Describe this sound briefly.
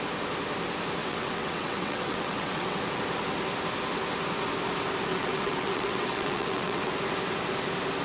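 Steady running noise of a high-speed web offset press.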